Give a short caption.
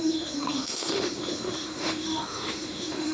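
Crisp hollow pani puri shells being cracked open with a fingertip.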